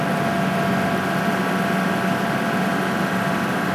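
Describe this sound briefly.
Ferry boat's engine running steadily while under way, a low drone with several steady hums over a wash of noise, heard from on board.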